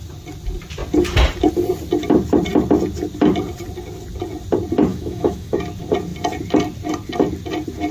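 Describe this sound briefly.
Irregular light clicks and ticks of a steel guide-pin bolt being turned in by hand on a brake caliper bracket's guide pin, the pin shifting in its rubber boot with each turn.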